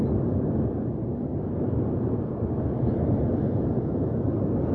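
Steady low rumble of wind on the microphone mixed with small waves breaking on a shingle beach, swelling gently now and then.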